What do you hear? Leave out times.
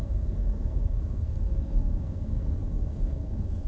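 Car interior road noise while driving: a steady low rumble of engine and tyres on asphalt, with a faint even engine hum.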